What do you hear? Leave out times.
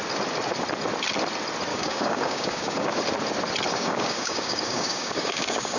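Steady rushing noise of riding a bicycle: wind on the microphone and tyres rolling on the path.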